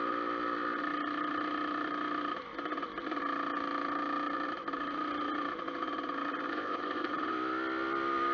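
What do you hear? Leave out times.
Dirt bike engine running under way on a gravel road.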